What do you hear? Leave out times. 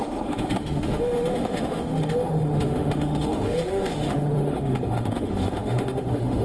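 Ford Fiesta ST rally car's engine working hard at speed, heard from inside the cabin, its revs rising and falling through gear changes. There is steady rough road noise from the tyres on the gravel.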